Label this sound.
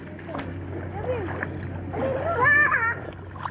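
splashing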